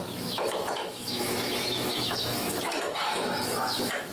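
Spanner and bar clinking and scraping on the nut of an ER32 collet chuck on a metal lathe, with irregular metal-on-metal clicks and rubbing as the collet nut is worked.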